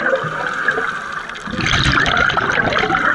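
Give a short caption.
Scuba diver breathing through a regulator underwater.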